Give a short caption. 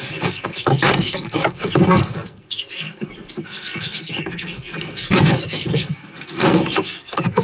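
A wooden nest box being worked loose and pulled off an aviary's wooden wall by hand: irregular wooden knocks, scrapes and clatters.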